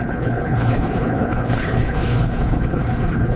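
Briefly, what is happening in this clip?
Steady low hum of room background, with a few faint light taps.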